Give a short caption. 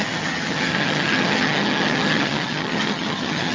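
Truck-mounted rumble strip milling machine cutting rumble strip grooves into an asphalt road shoulder: a steady, loud grinding from the milling head over the machine's running engine and hydraulics.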